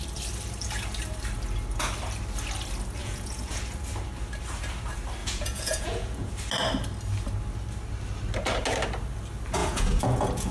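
Water from a small saucepan trickling into a glass bowl of dry harusame glass noodles, then the pan set down on the stone counter with a clunk about six and a half seconds in, the loudest sound. Near the end a utensil clinks against the glass bowl several times as the soaking noodles are stirred.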